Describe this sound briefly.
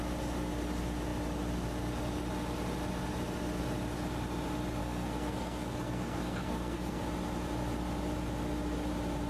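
Cockpit noise of a Cessna 172: the piston engine and propeller drone steadily on final approach.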